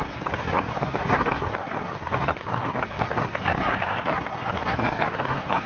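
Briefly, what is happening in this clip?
Moving passenger train heard from an open carriage window: steady wind rush on the microphone over the rattling and clatter of the coach and its wheels on the track.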